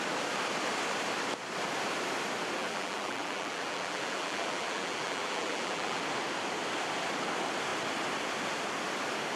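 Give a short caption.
Sea surf breaking and foaming over shoreline rocks: a steady rushing hiss that swells and eases a little.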